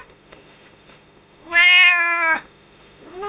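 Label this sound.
cat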